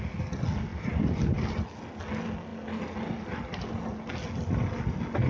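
Wind rumbling on the microphone of a moving bicycle, with tyre noise on asphalt and a few light clicks from the bike. The rumble eases off about one and a half seconds in and comes back strongly near the end.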